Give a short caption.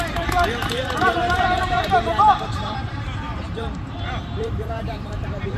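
Footballers shouting and calling to each other across an outdoor pitch over a steady low rumble.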